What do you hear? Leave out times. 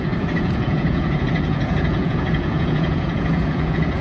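Slow-running marine diesel engine of an inland cargo barge running steadily under way, a continuous low drone.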